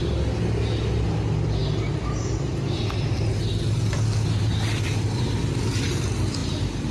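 Steady low hum and rumble of background noise, unchanging throughout, with a few faint higher sounds at times.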